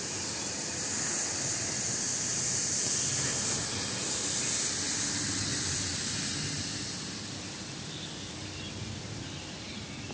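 Woodland ambience: a soft high hiss swells over a few seconds and then fades, with one faint tap near the end.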